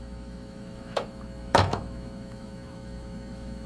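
Steady low electrical mains hum, with two short sharp clicks or knocks about a second and a half and one and a half seconds in, the second one louder.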